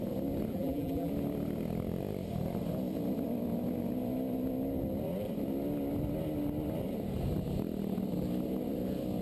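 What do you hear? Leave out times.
Dirt bike engine running on the trail, its revs rising and falling repeatedly as the throttle is worked.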